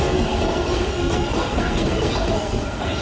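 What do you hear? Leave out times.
Electric train running through the station: wheels clicking over rail joints over a low rumble.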